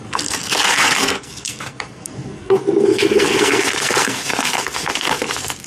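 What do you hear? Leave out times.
Yellow padded bubble mailer crinkling and rustling in several bursts as it is slit open with a utility knife and handled, with a few sharp clicks among the rustling.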